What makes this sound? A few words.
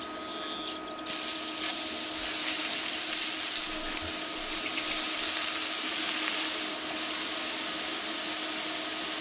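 frying meat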